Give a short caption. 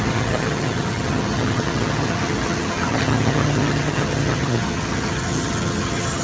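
A dense cluster of honey bees buzzing, a steady low hum.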